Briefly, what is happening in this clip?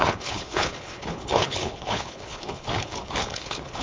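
A serrated bread knife sawing lengthwise through a crusty French baguette.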